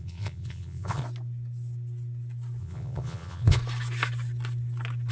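Pages of a paper pattern booklet being handled and turned: soft rustles and light taps over a steady low hum, with one thump a little past halfway and a small click just after.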